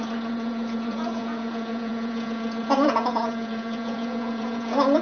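Steady electrical hum, with two brief vocal sounds from the eater about three and five seconds in.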